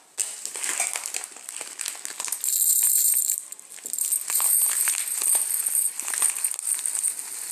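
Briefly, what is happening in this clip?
Dry pulses and grains rattling and rustling in a steel pot, with many scattered clicks and clatters.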